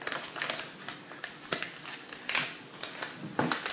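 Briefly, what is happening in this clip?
A sheet of paper being folded and creased by hand, with a run of irregular short rustles and crinkles.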